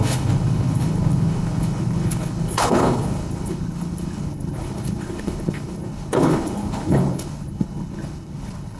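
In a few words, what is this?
stone blocks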